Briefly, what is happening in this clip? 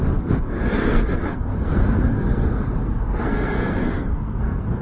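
Wind buffeting the camera microphone: a rough rushing noise that rises and falls in gusts, with no engine note.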